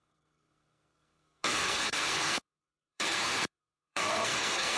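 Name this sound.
intercom noise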